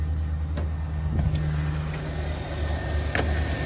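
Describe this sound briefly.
Mercedes-Benz engine idling steadily. It runs smoothly after a fuel injector replacement: the cylinder 3 misfire that made it shake is gone.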